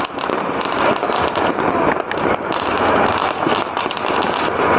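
Many fireworks and firecrackers going off all over a city at once: a continuous crackle of overlapping pops and bangs with no pause.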